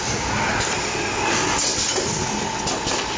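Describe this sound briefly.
Automatic snack cartoning machine running: a continuous mechanical clatter of many small clicks and knocks over a faint steady hum.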